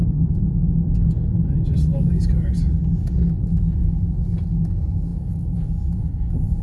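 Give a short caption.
Steady low rumble of engine and tyre noise inside the cabin of a Toyota Camry as it drives along a gravel road.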